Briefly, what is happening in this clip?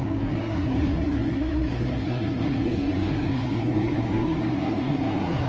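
Car engine at speed on a race circuit, heard from a helmet camera over heavy wind and road noise. The engine note climbs slowly in each gear and drops in steps at the gear changes.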